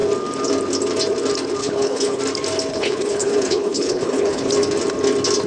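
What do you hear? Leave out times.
A steady drone of several held tones with dense, rapid clicking and rattling over it.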